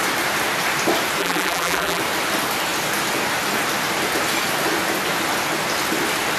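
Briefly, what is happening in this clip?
A steady hiss like heavy rain falling.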